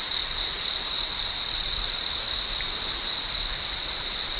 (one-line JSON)
{"title": "Shilin District, Taipei - Early in the morning", "date": "2012-06-23 05:40:00", "description": "Early in the morning, River bank, Sony PCM D50 + Soundman OKM II", "latitude": "25.12", "longitude": "121.57", "altitude": "165", "timezone": "Asia/Taipei"}